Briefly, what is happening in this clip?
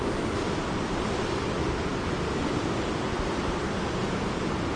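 Steady, unbroken rushing ambience of an indoor swimming pool hall, with no distinct events.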